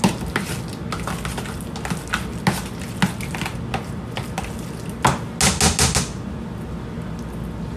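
Metal spoon clicking and scraping against a plastic food container while stirring guacamole: light, irregular clicks, then a quick run of louder clacks a little past four and a half seconds in, after which the stirring stops.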